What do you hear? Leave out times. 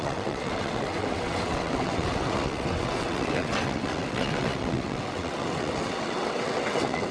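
JR Freight EF210 electric locomotive and its long train of container wagons passing close: a steady, loud rumble and rattle of wheels on rail, with some clicks over the rail joints.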